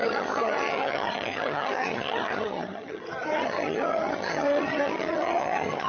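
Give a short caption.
Many people talking at once in a large room.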